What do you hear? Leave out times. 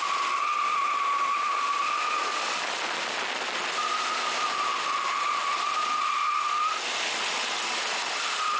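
1980 Ford Fiesta Supersport driven hard around a race circuit, heard from on board as engine, road and wind noise.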